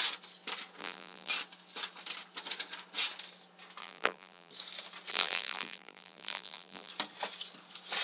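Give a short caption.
Paper being sliced with a freshly sharpened kitchen knife to test its edge.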